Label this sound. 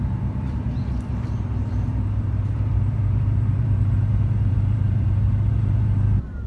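machine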